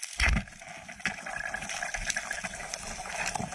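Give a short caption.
Underwater.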